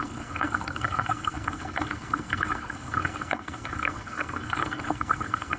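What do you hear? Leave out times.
Water lapping and splashing against the hull of a paddled small boat, with many small irregular splashes and ticks.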